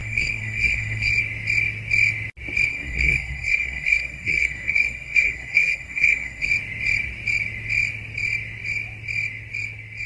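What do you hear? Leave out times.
A cricket chirping in a quick, even rhythm, over a faint low steady hum.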